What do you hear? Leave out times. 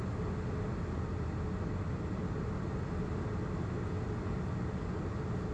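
Steady in-flight cabin noise inside an Airbus A320: a loud, even rush of airflow and engine drone with a faint steady hum running through it.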